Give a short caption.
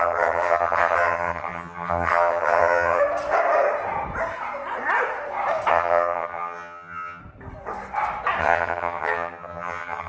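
Dogs barking, yipping and whining almost without pause, a leashed pit bull among them, worked up at another dog through kennel bars: agitation that the handler reads as the pit bull wanting to bite.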